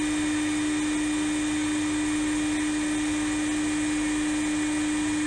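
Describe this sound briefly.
Blower fan of an RF4 RF-H2 hot air rework station running at full airflow with the handpiece on its stand, cooling the heater down before the unit sleeps: a steady hum at one pitch over an even rush of air.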